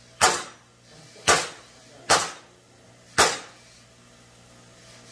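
Hammer striking a bent valve push rod from an Allis-Chalmers tractor engine laid on a metal tabletop, hammering it straight. There are four sharp metallic blows, roughly one a second, each ringing briefly.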